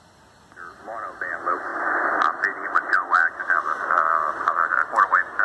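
Amateur radio operators' single-sideband voice on the 40-meter band, received in lower sideband on a Tecsun S-8800 portable shortwave receiver and heard from its speaker. The voice comes in about half a second in and sounds narrow and thin, with background noise.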